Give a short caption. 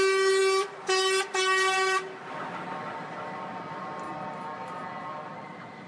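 Heavy trucks in a passing convoy sounding their multi-tone air horns.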